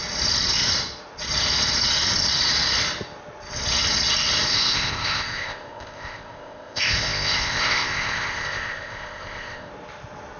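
Swept-back bowl gouge cutting the outside of a spinning Bradford pear bowl blank on a wood lathe: a rough shaving noise in four passes, each a second or two long, with short pauses between, as the bowl is rough-shaped.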